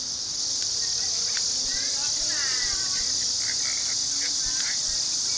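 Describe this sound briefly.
Crickets trilling in a dense, steady evening chorus.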